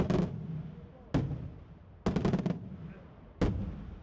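Daytime fireworks: aerial shells bursting in loud bangs, each trailing off. A quick cluster of bangs comes first, then a single one, then a rapid run of about five, then one more.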